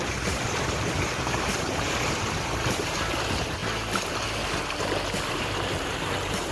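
Wind on the microphone and water washing past a sailboat's hull as it moves along, with a steady low rumble underneath.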